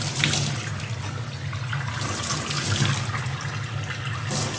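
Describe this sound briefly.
Tap water running from a faucet into a stainless steel sink, splashing unevenly as a baby chimpanzee bats at the stream with its hands.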